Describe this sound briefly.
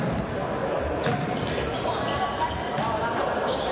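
Indoor futsal play in an echoing hall: a ball is kicked and bounces on the wooden floor with sharp knocks, over players and spectators shouting.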